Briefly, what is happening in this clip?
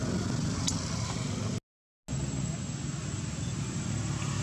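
A motor running steadily with a low, even hum.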